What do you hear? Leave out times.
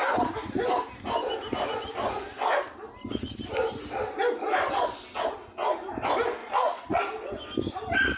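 Dogs barking repeatedly and irregularly.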